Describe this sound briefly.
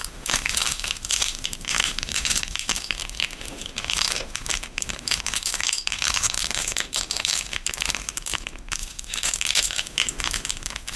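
Dense, irregular crackling and clicking that keeps on throughout.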